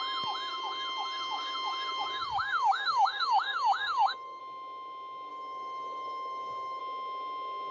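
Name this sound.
weather radio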